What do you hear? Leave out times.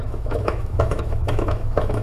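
A hand screwdriver driving small screws into a plastic motorcycle lower-fairing glove box, a run of small irregular clicks and ticks as the screws turn and the plastic parts shift. A steady low hum sits underneath.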